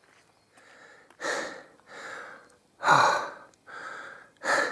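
A man's heavy breathing close to the microphone, out of breath from climbing a steep track: from about a second in, three loud breaths out, each with a quieter breath in between.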